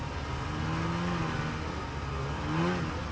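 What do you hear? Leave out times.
Snowmobile's two-stroke engine, heard from the seat.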